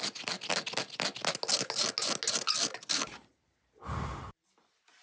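A steel card scraper drawn in rapid short strokes across the carved bowl of a wooden spoon, smoothing out the ridges the chisel left. The scraping stops about three and a half seconds in, and a short breathy sound follows.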